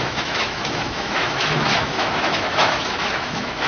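Paper and cardboard rustling and scraping as large paper sheets and a taped cardboard prop are handled, a steady crackly noise with frequent short crinkles.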